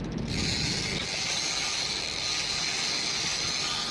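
Big-game fishing reel's drag screaming in a steady high whine, starting about half a second in, as a large shark pulls line off the reel.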